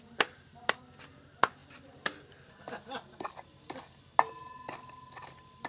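Wooden pestle pounding chopped chillies in a metal mortar bowl: irregular knocks about twice a second, and after the hardest strike, about four seconds in, the bowl rings briefly.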